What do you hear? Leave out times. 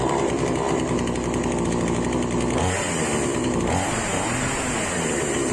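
Chainsaw with a freshly fitted and tensioned chain, run briefly as a test.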